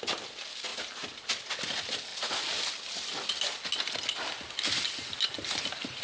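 Metal fittings of a draft-horse team's harness clinking and jingling irregularly as the horses move, mixed with the crunch of their hooves on snow and wood chips.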